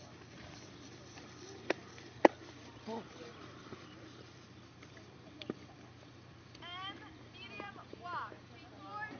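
Two sharp clicks about half a second apart, the second the louder, followed by a brief "oh" and a laugh.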